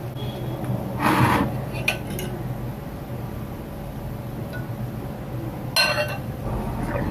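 A glass mixing bowl and metal fork handled while beaten egg is poured into a loaf pan: mostly quiet, with a soft rustle about one and a half seconds in and one sharp, ringing clink of glass about three quarters of the way through.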